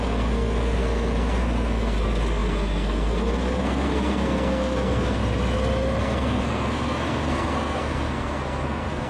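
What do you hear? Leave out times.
Leitner LH500 snowcat's MAN D2866 six-cylinder diesel working under load as the machine pushes chopped maize silage with its front blade, the engine note rising and falling with the throttle.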